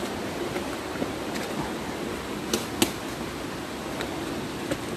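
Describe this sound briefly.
Steady rushing of a nearby mountain stream, with a few sharp crackles of dry bamboo leaves underfoot.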